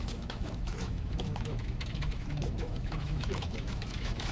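Cardboard mini-LP CD sleeves and paper inserts handled and shuffled by hand: a run of small clicks and taps, with a brief louder rustle about four and a half seconds in.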